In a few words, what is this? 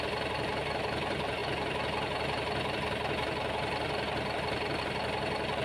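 tractor engine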